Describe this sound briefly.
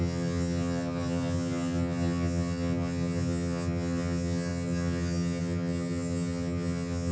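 Piaggio Ape 50's small two-stroke single-cylinder engine running steadily at a constant speed while driving, a loud, even drone that holds one pitch throughout.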